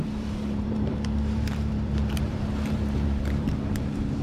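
Fishing boat's engine running steadily at trolling speed, a constant low drone, with a few light metallic clicks from pliers being handled.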